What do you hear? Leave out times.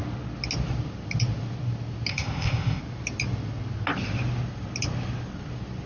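Irregular, scattered clicks of a computer mouse as shapes are selected and drawn, a few of them louder, over a faint low steady hum.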